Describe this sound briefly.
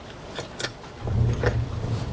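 Scattered light metallic clicks and taps as a Penn Senator 4/0 reel's side plate and frame are handled and fitted together.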